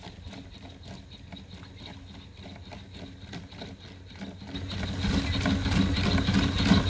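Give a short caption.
Vision 60 quadruped robot walking: its feet patter quickly on leaf litter and gravel over a steady electric motor hum.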